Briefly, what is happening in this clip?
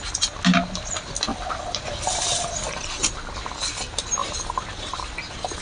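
A long metal ladle scraping and clinking against an iron wok while stirring milk, with scattered light scrapes and ticks.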